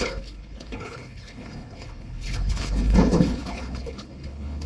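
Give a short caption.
Steel hoe chopping into soil, tree roots and broken concrete, several sharp metal-on-stone strikes and clinks.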